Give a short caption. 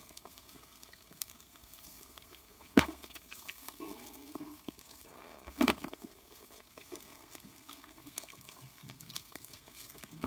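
Catfish splashing and slapping in shallow muddy water while they are grabbed by hand, with scattered sharp wet slaps.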